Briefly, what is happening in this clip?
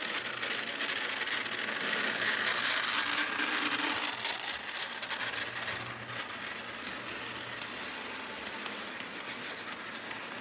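Lionel postwar 51 Navy Yard switcher running on three-rail O gauge track, its motor whirring and wheels rumbling and clicking on the rails.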